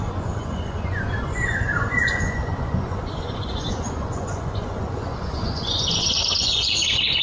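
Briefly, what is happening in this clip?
Birds calling.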